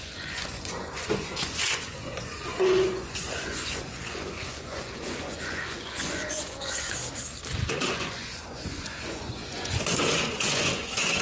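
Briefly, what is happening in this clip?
A wet cloth scrubbing the glass face of a solar panel in irregular rubbing and scraping strokes, as the panel is washed with plain water.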